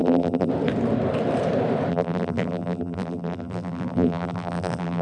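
Roller skate wheels rolling over pavement: a steady rumble that slowly fades, with a few light clicks and a single knock about four seconds in.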